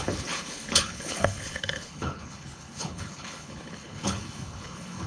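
Scattered light knocks and clicks at irregular intervals, as of people moving about and handling things in a small wooden-floored room, the sharpest about half a second in.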